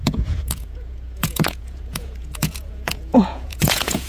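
Crust of ice frozen onto a car's body cracking and snapping as it is knocked and broken off by hand: about a dozen sharp cracks, irregularly spaced, the loudest near the end.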